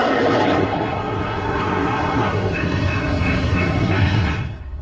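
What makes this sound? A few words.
train horn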